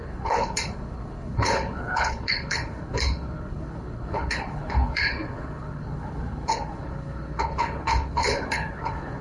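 Irregular sharp clicks and taps, some single and some in quick runs: a caged spotted dove pecking close to the microphone. It does not coo.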